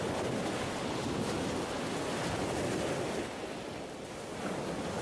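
Sea waves washing on a shore with some wind, a steady rushing that swells and eases.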